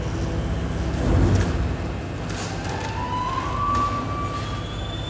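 BYD electric garbage truck working its compactor: a steady low hum, a heavy thud about one and a half seconds in, then a rising whine from about three seconds in that levels off and fades.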